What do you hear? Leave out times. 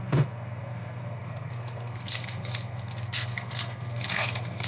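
Foil trading-card pack wrappers crinkling and cards being handled, in irregular rustles with a few sharp clicks.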